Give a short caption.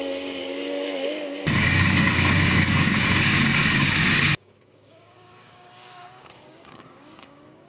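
JZ straight-six engines of two drift cars, a BMW E46 M3 among them, revving hard through a tandem drift, the pitch climbing and falling with each throttle blip, with tyre noise.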